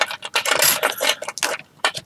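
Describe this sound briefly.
Handful of small antique-silver metal skeleton key charms clinking and jingling against each other as they are handled and scooped up off paper, in irregular clusters of light clinks.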